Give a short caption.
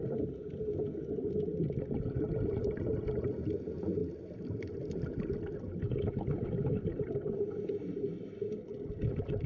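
Underwater sound of scuba diving.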